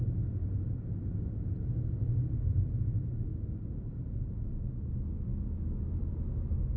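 Steady low rumble of a car being driven along the road: engine and tyre noise.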